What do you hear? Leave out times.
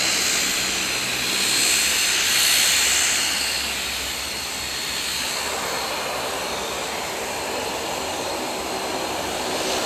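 De Havilland Canada Dash 8-400 turboprop taxiing, its two Pratt & Whitney PW150A engines running with a steady propeller hum and a thin high whine.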